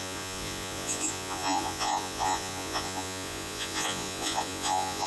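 Computer mouse clicking, with ticks from its scroll wheel as the drawing is zoomed in and out, in scattered clusters of sharp clicks; the loudest clicks come a little over three and a half seconds in.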